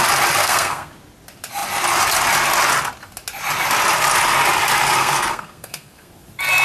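Small electric motor and gears of a remote-control toy metro train whirring as it runs in reverse on plastic track. It cuts out three times for under a second and starts again. When it comes back near the end, a steady high tone is added.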